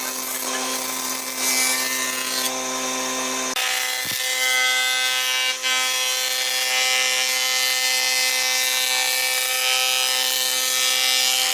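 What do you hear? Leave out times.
Combination jointer-thicknesser running, its cutterhead planing wooden boards: a steady machine whine with the hiss of the cut. The pitch and level shift abruptly a couple of times.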